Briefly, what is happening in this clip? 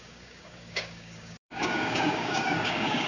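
A mini excavator's diesel engine runs steadily.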